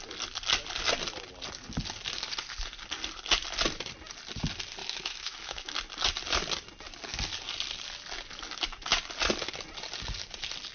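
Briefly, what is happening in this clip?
Foil wrappers of Panini Select Soccer trading-card packs crinkling and tearing as they are ripped open by hand, in irregular spells of rustling.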